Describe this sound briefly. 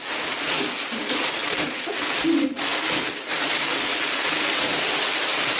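Plastic packaging and wrapping paper rustling and crinkling as a parcel is opened and unpacked by hand, in irregular crackly bursts.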